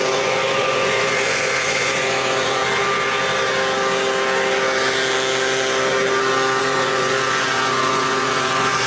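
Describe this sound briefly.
Poulan Pro 200 MPH handheld leaf blower's two-stroke engine running steadily while blowing, now running well with its loose cylinder head re-tightened and a fresh spark plug.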